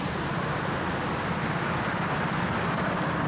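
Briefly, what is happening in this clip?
Road traffic.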